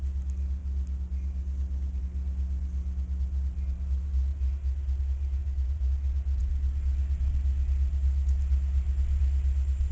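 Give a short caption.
Diesel locomotives of an approaching train heard from a distance.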